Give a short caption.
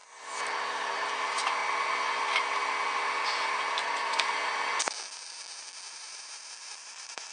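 Wire-feed (MIG) welder arcing on a steel mower deck: a crackling, hissing arc over a faint steady hum, laid down in separate runs that start and stop.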